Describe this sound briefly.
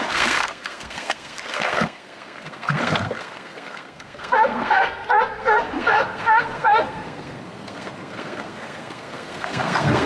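Seal barking.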